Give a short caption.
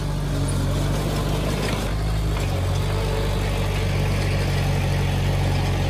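Small crawler bulldozer's diesel engine running steadily while the machine works, pushing loose soil.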